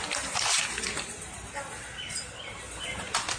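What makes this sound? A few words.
plastic bag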